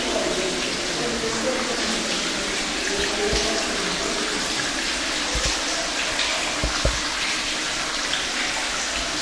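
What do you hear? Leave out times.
Indistinct voices talking during the first part, over a steady hiss that goes on throughout, with a few faint clicks.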